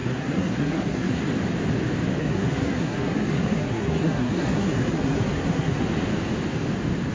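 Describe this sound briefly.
Ocean surf breaking and washing up a sandy beach, a steady rush of noise, with wind buffeting the microphone.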